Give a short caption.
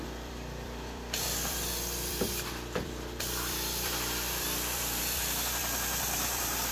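Carpet-cleaning extraction wand drawn over carpet: a steady suction hiss over the hum of the extractor machine.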